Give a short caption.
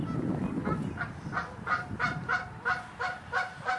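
Canada geese calling.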